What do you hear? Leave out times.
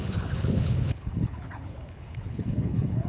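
Outdoor ambience of a public yard.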